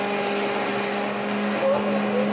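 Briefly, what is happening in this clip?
A loud, steady mechanical drone with a low hum, from a machine running in the kitchen.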